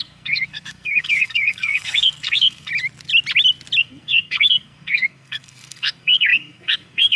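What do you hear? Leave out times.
Sooty-headed bulbul (kutilang) calling: a busy series of short, bright chirping notes in bouts, broken by a few fast rattling runs.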